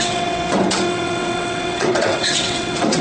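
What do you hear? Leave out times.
Gerber MultiBender straight rule processor running a piece of steel die rule: a steady whine of the feed motors, broken by repeated sharp clacks from its cutting and bridging tools as the rule is fed and cut.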